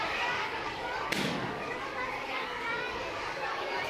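Many overlapping voices of adults and children chattering in a crowded room, with one sharp knock about a second in.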